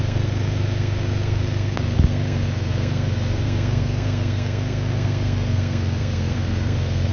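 Steady static hiss with a low electrical hum underneath and no programme sound, the noise floor of a blank stretch of the recording. One sharp click comes a little over one and a half seconds in, followed at once by a brief low knock.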